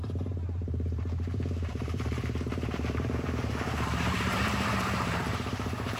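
Front-wheel-drive Toyota Calya MPV's engine pulling steadily up a steep, rutted gravel grade, with a motorbike's engine mixed in. The crunch of tyres on loose stones grows louder from about halfway through as the car comes closer.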